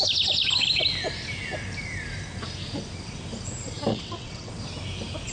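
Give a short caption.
Hens clucking softly.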